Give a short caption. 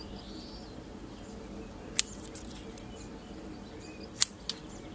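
Scissors snipping off orchid leaves.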